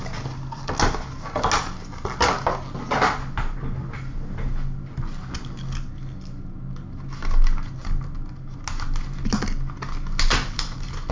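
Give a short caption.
Cardboard trading-card packaging being torn open and handled: irregular rustling, tearing and crinkling with scattered taps and knocks as small boxes and cards are set down, over a low steady hum.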